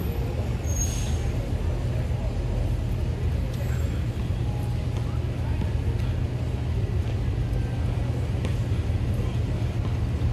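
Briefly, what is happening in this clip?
Steady low rumble of city traffic, unchanging throughout.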